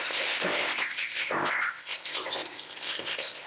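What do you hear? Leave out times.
A clear plastic bag crinkling and crackling as it is pulled open and handled, with light clicks of the plastic toy track pieces inside knocking together.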